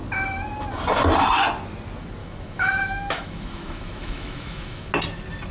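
A cat meowing twice, short even-pitched calls, among sharp clinks and knocks of a metal food bowl being handled and set down. The loudest clink comes between the two meows.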